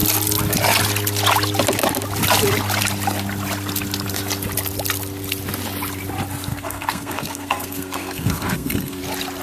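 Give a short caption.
Large dogs splashing and drinking in a tub of water.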